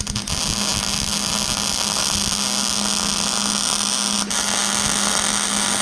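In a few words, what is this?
welder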